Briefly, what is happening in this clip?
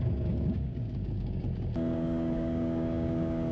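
An engine running loudly.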